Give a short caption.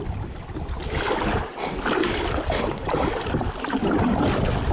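Water sloshing and splashing against a kayak hull on the open sea, with wind buffeting the microphone as a steady rumble.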